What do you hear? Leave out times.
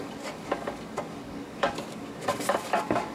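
Light clicks and knocks from handling a disassembled toaster's stainless-steel shell and internal parts.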